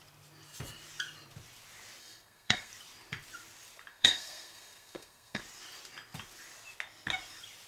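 Wooden rolling pin knocking and clicking on a wooden board as it rolls out stiff, cold pastry dough: about a dozen irregular sharp knocks, the loudest about two and a half and four seconds in.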